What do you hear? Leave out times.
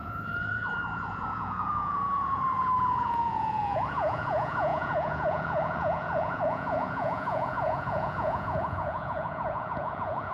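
MAN/Stolarczyk fire engine on an emergency run.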